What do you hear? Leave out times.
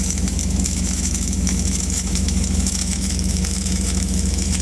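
Wire-feed welding arc on a steel pipeline joint, its torch carried around the pipe by an automatic orbital welding carriage: a steady, unbroken sizzling crackle, with a steady low hum underneath.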